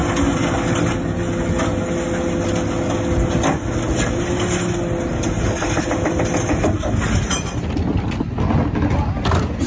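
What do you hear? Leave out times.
Refuse truck's Olympus body compaction mechanism cycling under hydraulic power, the sweep blade and packer plate pushing mixed recycling into the body.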